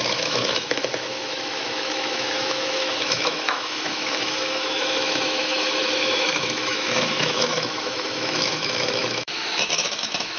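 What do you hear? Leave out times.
Electric hand mixer running steadily, its wire beaters whipping batter in a stainless steel bowl.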